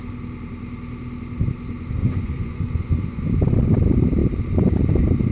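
JCB 3DX backhoe loader's diesel engine running, steady at first, then louder and rougher from about three and a half seconds in as the backhoe arm is worked.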